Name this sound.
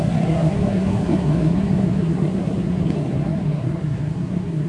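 vehicle engine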